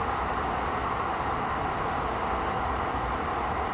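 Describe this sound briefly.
Interior running noise of a Breda light rail vehicle.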